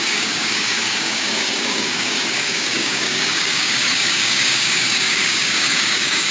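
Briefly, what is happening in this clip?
N-scale model shinkansen trains running on Kato Unitrack: a steady hissing whir of small motors and wheels on the rails, gently swelling and fading as the trains come and go.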